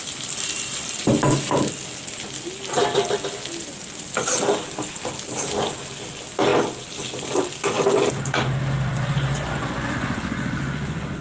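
Metal spatula stirring and scraping through chicken fry in a metal kadai, with six or so sharp scrapes against the pan. Underneath is a steady sizzle from the still-hot oil after the flame has been turned off.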